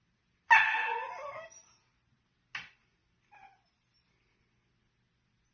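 Whippet puppy giving one loud yelping bark about half a second in, then a short sharp yip two seconds later and a faint whimper just after.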